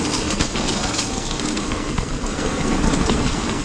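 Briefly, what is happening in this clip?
Mountain bike riding a dirt singletrack: steady tyre rumble on the damp trail with the chain and bike rattling, and occasional sharper knocks over bumps.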